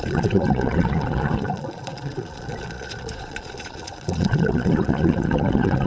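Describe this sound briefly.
A scuba diver breathing through a regulator underwater.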